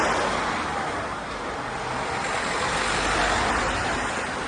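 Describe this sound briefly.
Road traffic on a city street.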